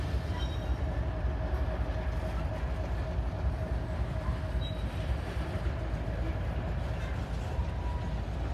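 Norfolk Southern freight train's cars rolling past on the rails: a steady low rumble with a faint high steady whine over it.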